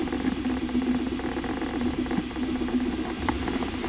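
Small sailboat's engine running steadily, a constant low hum with a light rattle.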